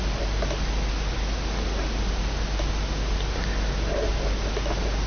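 A few faint computer mouse clicks over a low steady background hiss and hum.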